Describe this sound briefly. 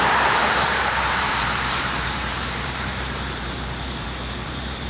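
Cars passing one after another on a wet street.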